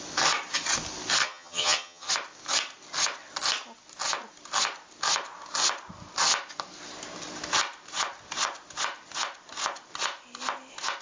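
Kitchen knife chopping on a cutting board, finely mincing onion: a steady run of quick, sharp strokes, about three a second.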